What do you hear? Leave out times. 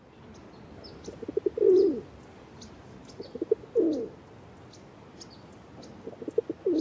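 Feral rock pigeons cooing.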